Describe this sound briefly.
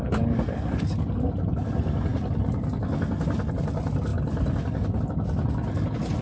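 Steady low rumble of strong wind blowing across the microphone, with a few faint clicks.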